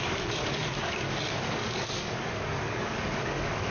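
Steady rush of river water flowing over rocks. In the first two seconds there are light crackling ticks from a paper spice packet being shaken out.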